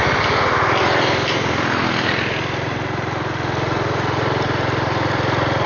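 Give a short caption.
Small motorbike engine running steadily while riding, with wind and road noise over the microphone.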